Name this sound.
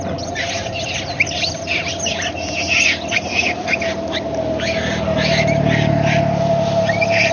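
macaque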